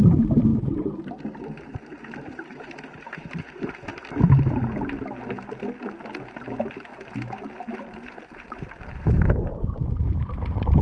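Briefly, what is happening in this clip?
Muffled water sloshing and gurgling around a snorkeler's camera in the water.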